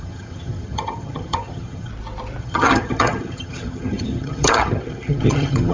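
Light handling noises at a workbench over a steady low hum: a few soft taps and rustles, and one sharp click a little before five seconds in.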